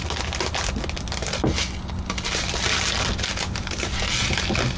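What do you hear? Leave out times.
Small plastic zip bags of diamond painting drills crinkling as they are handled and sorted by hand: an irregular run of soft rustles and clicks.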